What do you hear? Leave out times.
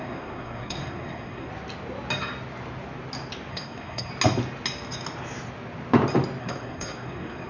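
Metal chopsticks clicking and clinking against a glass bowl as rice is picked up: scattered sharp clicks.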